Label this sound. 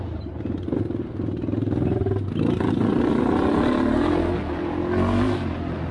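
ATV engine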